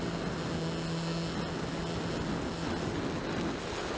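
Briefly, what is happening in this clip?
Model Piper Cub's motor and propeller running steadily in flight, heard from a camera on the plane, with a steady hum whose pitch shifts slightly as the throttle changes. Heavy wind rush over the microphone runs underneath it.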